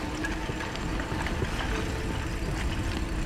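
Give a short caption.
Bicycle being ridden along a forest dirt road: steady rumble of wind on the microphone and tyres on the ground, with frequent small clicks and rattles from the bike.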